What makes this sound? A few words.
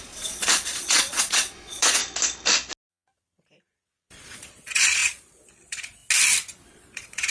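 spice grinder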